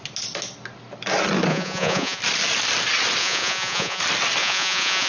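A few short sharp clicks, then clear plastic packaging bag crinkling and rustling steadily as it is pulled off a printer.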